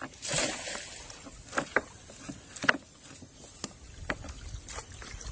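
Wet fishing net being hauled in and handled by hand, with water splashing off the mesh and scattered sharp knocks and clicks. A brief hissing splash comes just under half a second in.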